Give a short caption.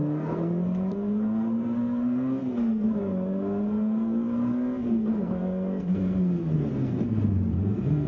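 VW Golf Mk1 rally car's four-cylinder engine heard from inside the cabin at stage pace, revving up through the gears with quick drops at each upshift and sharp falls in pitch as the driver brakes and downshifts for corners.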